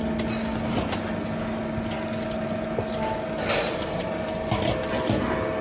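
Small vertical hydraulic baler running with a steady hum, with three sharp knocks close together near the end.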